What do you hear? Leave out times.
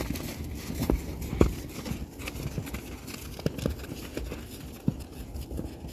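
Footsteps crunching in snow, irregular and scattered.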